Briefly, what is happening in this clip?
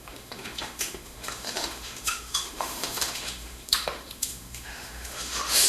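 Close-miked wet chewing, sucking and slurping of a juicy, peeled peach, an irregular run of smacks and squelches.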